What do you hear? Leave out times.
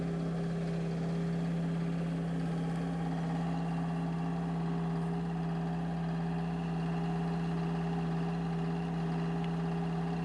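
An engine idling steadily with an unchanging low hum, no revving or change in speed.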